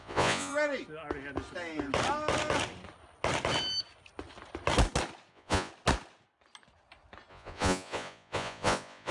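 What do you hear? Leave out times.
Competition pistol fire during a timed practical shooting stage: dozens of sharp shots, mostly in quick pairs and short strings, with brief pauses between strings.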